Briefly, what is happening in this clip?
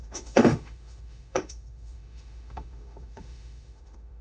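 Hand woodworking handling sounds: a softwood block and hand tools being pressed, shifted and set down on a wooden board, with scattered clicks and knocks.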